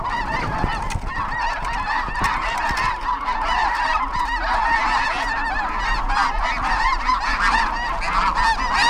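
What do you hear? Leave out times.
A large flock of snow geese calling overhead: a dense, unbroken clamour of many overlapping honks.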